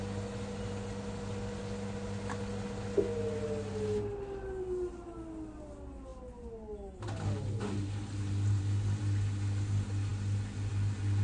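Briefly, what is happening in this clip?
LG front-loading washing machine coming out of an 800 rpm spin.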